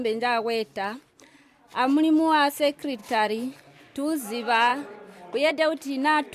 Sebungwe River Mouth, Binga, Zimbabwe - This is an important day for women in fishing...
Fenani Muleya, treasurer, also adds on the importance of the new Association for the women.